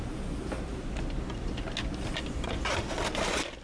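Plastic VHS cassette and tape cases being handled: a run of clicks and knocks from about halfway in, building to a louder scraping rub that stops abruptly just before the end.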